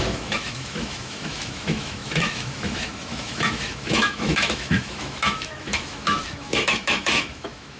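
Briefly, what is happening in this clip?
Metal wok ladle clanking and scraping against an iron wok as fried rice is tossed and stirred, over a steady hiss of frying.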